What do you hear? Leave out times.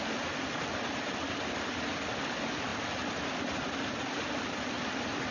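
Water spilling over a small rocky cascade in a forest stream: a steady, even rush of water.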